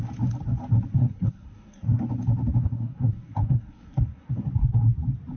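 Graphite pencil scribbling and hatching on sketchbook paper, heard as a run of irregular, low rubbing strokes with short clicks between them.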